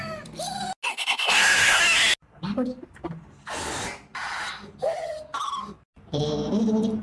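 A man's voice making exaggerated wordless exclamations and cries, broken by abrupt cuts, with a very loud, harsh burst about one and a half seconds in that lasts about a second.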